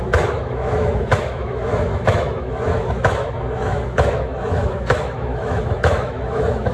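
Large crowd clapping in unison, about one clap a second, over a steady low rumble.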